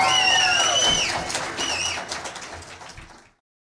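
The last notes of a rock duo's electric guitar and drums ring out with a high, wavering whistle-like tone on top, fading out to silence a little past halfway.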